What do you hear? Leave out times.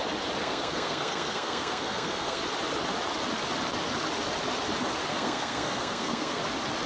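Steady rush of a mountain stream cascading over boulders.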